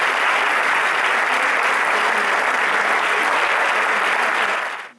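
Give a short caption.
Audience applauding steadily.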